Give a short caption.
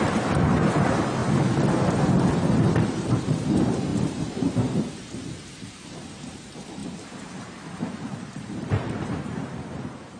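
A recording of thunder and rain.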